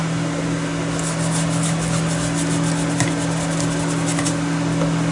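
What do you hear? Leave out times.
Foam ink blending tool rubbed over a stencil on cardstock: a soft scratchy swishing that comes in several stretches.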